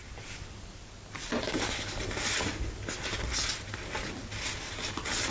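Stiff card art cards being handled: soft rustles with a handful of light taps as the cards are shuffled and set down.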